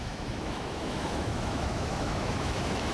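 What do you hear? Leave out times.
Ocean surf and wind blowing on the microphone, a steady loud rush with low buffeting.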